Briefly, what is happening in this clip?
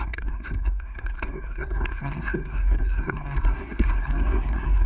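Wind buffeting the microphone of a camera on a mountain bike riding downhill, mixed with the rolling rumble and rattle of tyres over a dirt trail and wooden plank boardwalk.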